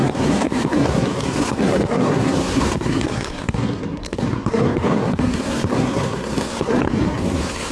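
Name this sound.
fireworks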